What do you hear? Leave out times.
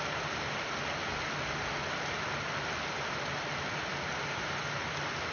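Steady rain falling, an even hiss of rain on the road, roofs and lawn, with a faint low hum underneath.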